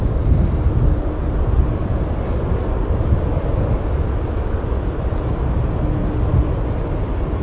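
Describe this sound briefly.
Wind buffeting an outdoor microphone: a low, uneven rumble that slowly eases off.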